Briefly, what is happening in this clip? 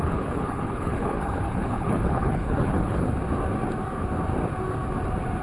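Steady wind noise buffeting the microphone of a handlebar-mounted camera, over the rumble of a Raleigh Talus 29er mountain bike's tyres rolling on asphalt, with a faint steady hum from the tyres.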